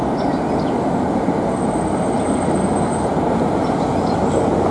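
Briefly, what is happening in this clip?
GBRf Class 66 diesel locomotive, its two-stroke V12 engine running under power as it approaches at the head of a container freight train. It makes a steady low rumble that grows slightly louder.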